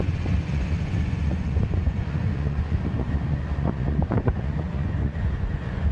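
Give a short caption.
Union Pacific diesel freight locomotives passing, a steady low rumble with scattered clicks and knocks, heavily buffeted by wind on the microphone.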